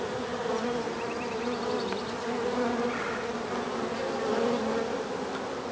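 Many honey bees buzzing around an open hive: a continuous, steady hum whose level swells and dips slightly.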